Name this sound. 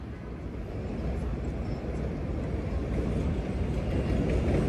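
subway train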